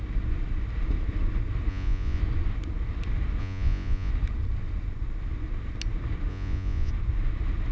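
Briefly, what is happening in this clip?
Steady rush of wind buffeting the microphone, mixed with tyre hum on the road, as a loaded touring bicycle coasts fast downhill, with a few small clicks.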